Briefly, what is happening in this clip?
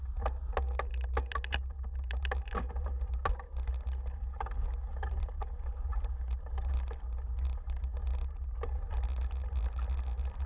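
Heavy wind buffeting on the microphone of a camera riding along on a bike over a woodland trail.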